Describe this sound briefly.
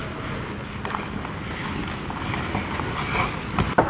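Ice hockey on an open rink: skate blades scraping and carving the ice in repeated hissing scrapes.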